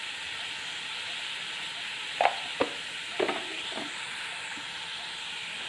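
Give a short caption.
Beef, onions and spices sizzling steadily in hot oil in an aluminium pressure cooker.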